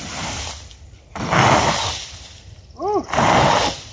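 A rake dragged through dry pine straw in three separate scraping strokes, with a short grunt-like voice sound about three seconds in.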